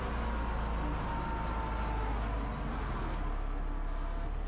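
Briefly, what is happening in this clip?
U650 tractor's diesel engine running steadily.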